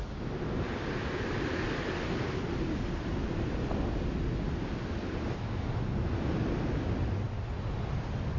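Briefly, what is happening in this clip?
Loud, steady wind rush over a helmet-mounted camera's microphone during wingsuit flight, with brief dips in level.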